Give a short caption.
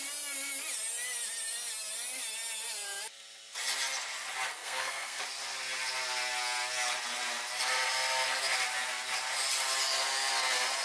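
Angle grinder with an abrasive cutoff wheel cutting through steel 55-gallon drums, its whine wavering in pitch as the wheel bites.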